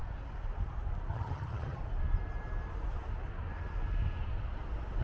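Steady outdoor background rumble and hiss, heaviest in the deep low end, with two brief high steady tones near the middle.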